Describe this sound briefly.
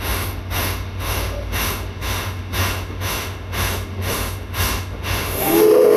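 Steam whistle of the C11 325 tank locomotive blowing one long blast.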